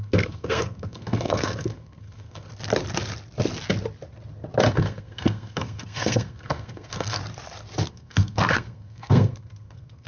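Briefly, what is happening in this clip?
Trading-card pack wrappers being torn open and crinkled, in irregular bursts of rustling with short pauses between.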